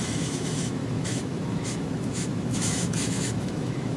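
Black Sharpie permanent marker drawing on paper: the felt tip rubs across the sheet in several faint strokes as a line is traced over pencil.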